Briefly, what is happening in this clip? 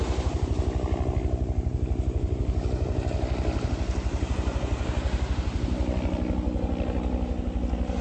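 An engine running steadily.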